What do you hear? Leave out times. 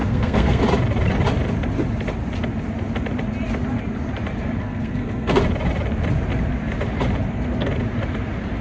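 City bus engine and tyre rumble heard from inside the moving bus, with a few sharp knocks or rattles along the way.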